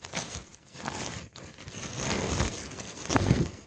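Rustling and rubbing handling noise in several uneven swells, loudest about two and a half and three and a half seconds in.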